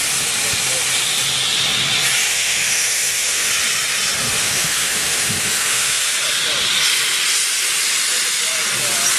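Small steam locomotive moving off slowly with its cylinder drain cocks open, a steady loud hiss of steam venting beside the track.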